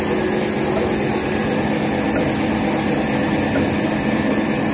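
Electric irrigation pump motor of a paddy field running with a steady hum, over a thin, steady high-pitched whine.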